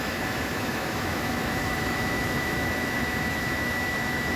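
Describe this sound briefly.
Rolls-Royce/Snecma Olympus 593 turbojet, Concorde's engine, running steadily: a loud, even jet rush with a high whine that wavers a little in pitch.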